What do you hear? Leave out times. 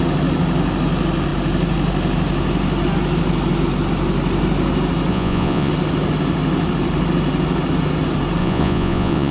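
JCB backhoe loader's diesel engine running steadily while the machine works its front loader bucket.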